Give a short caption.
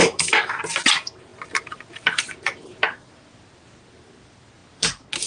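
Tape runner rolled across cardstock and the paper layer handled and pressed down.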